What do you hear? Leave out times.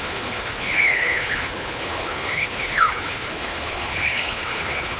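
Scattered short, high chirps and whistled calls from wild animals over a steady outdoor background hiss.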